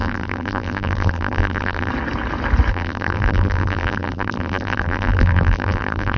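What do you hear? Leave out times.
Milk-and-butter Alfredo sauce with chicken and pasta bubbling in a saucepan: a steady patter of small bubbles popping.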